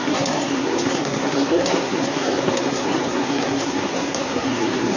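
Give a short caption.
Eating at a table: forks clicking and scraping on plastic serving trays.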